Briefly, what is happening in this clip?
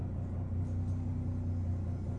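Heuliez GX127 city bus's diesel engine running under way, a steady low drone heard from on board, with a few short high squeaks and rattles.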